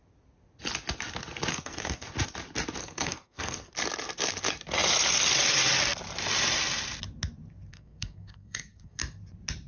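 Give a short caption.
Toy packaging being handled and opened.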